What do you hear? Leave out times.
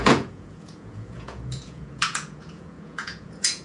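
Small camera quick-release clamp and plate parts being handled, fitted together and set down on a tabletop, making a few dozen irregular sharp clicks and clacks.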